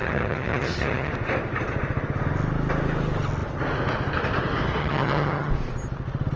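Motorcycle engine running at low speed over rough ground, its firing pulses steady under a constant rushing noise. A single sharp knock stands out about five and a half seconds in.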